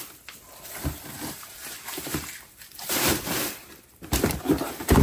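Shredded paper packing rustling and crackling as it is pushed by hand back into a wooden crate, in irregular handfuls, with a loud thump a little after five seconds in.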